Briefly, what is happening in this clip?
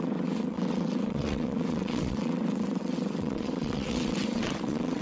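A steady low mechanical drone made of several held tones, like a running engine.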